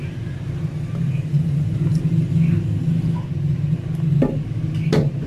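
Blended fruit juice poured from a blender jar into a plastic jug, over a steady low hum. Two sharp knocks come near the end.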